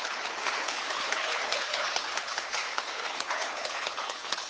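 Audience applauding, many hands clapping at once, beginning to die down near the end.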